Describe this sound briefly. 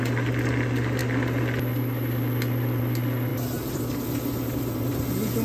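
Chicken stew boiling in a stainless-steel pot on an induction cooktop, over a steady low hum, with a few light clicks.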